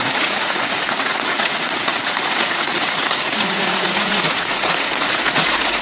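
Steady rain pattering, a dense hiss of fine drips and ticks. About four seconds in there is a brief low hum of a voice.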